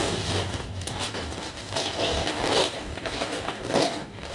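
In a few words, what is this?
plastic bag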